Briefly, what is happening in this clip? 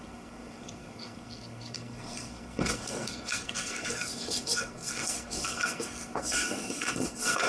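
Paper being handled and pressed by hand.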